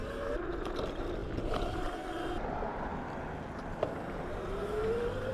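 Razor MX650 electric pit bike, upgraded with a 72-volt kit and MY1020 motor, riding on pavement: a motor whine that rises and falls in pitch with the throttle and climbs near the end. Under it is a steady rumble of wind and tyres, with a couple of knocks from bumps.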